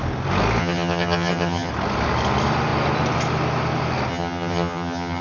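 For about a second a burning oil well roars under water jets. Then a Caterpillar bulldozer's diesel engine runs steadily, rising slightly in pitch just after it starts, with light metallic clinks over it.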